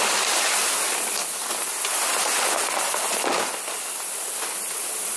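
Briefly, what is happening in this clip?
Camouflage fabric ground blind rustling and flapping as it is set up.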